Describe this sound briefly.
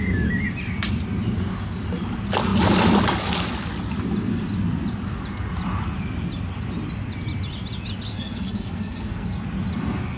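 Carp feeding at the water's surface close to the bank.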